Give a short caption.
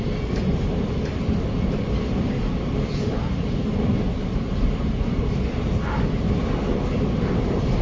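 Alstom MOVIA R151 metro train running at speed, heard from inside the car: a steady rumble of wheels on rail, with faint steady whines from the SiC-VVVF traction drive.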